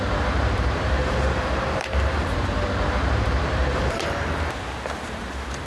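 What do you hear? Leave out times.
Low steady rumble of a vehicle running.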